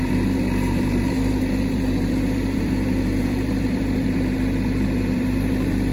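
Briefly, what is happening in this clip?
JCB 3DX backhoe loader's diesel engine running steadily while the backhoe arm digs and dumps soil.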